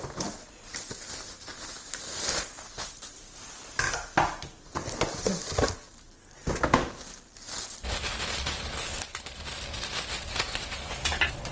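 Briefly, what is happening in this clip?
Cardboard box and plastic packaging handled during unpacking: scattered rustles, scrapes and knocks.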